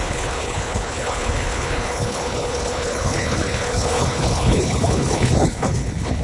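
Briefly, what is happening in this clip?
Dodge Durango SUV's engine running low and steady as the truck tries to back off a rocky dirt slope.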